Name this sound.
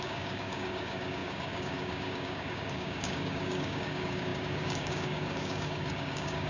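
plastic bag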